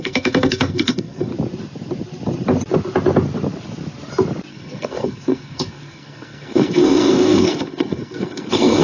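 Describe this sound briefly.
Cordless drill boring into a pine beam.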